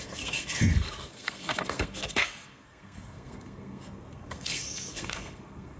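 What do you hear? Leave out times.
Pages of a paper notebook being turned and handled.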